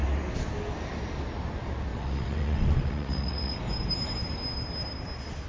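Urban ambience dominated by the steady low rumble of a passing light-rail train. About three and a half seconds in, a thin high tone is added for roughly two seconds.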